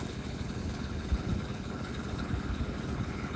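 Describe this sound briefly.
Low, steady rumble of a vehicle's engine and road noise.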